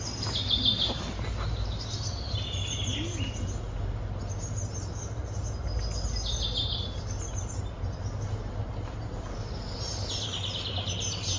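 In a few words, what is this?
bird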